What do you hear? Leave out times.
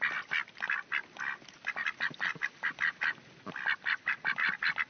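A small flock of pet ducks (Pekins, Cayugas and Welsh Harlequins) quacking in rapid, overlapping chatter.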